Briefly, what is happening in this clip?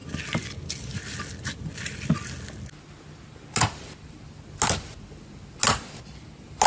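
Glitter slime squished and poked by fingers: sharp wet pops and clicks as trapped air bursts out of the slime.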